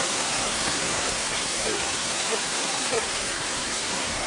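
Steady outdoor stadium ambience with a hissing noise bed, over which a few short, faint shouts from distant voices rise and fall.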